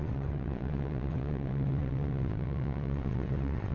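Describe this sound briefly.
Steady engine and tyre noise heard inside a car cruising at freeway speed, with a low drone that drifts a little in pitch.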